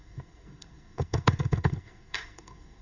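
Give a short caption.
Typing on a computer keyboard.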